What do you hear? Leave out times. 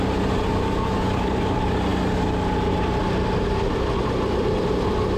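Kart engine heard from the driver's seat, running under load with its pitch climbing slowly as it gathers speed.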